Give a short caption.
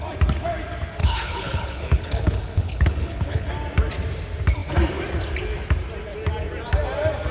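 Several basketballs bouncing on a hardwood court, with frequent, irregular dribbles and thuds as players dribble, pass and shoot. It sounds like a large, largely empty arena, with indistinct voices mixed in.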